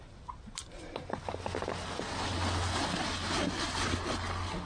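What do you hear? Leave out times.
Handling noise of fishing tackle and clothing.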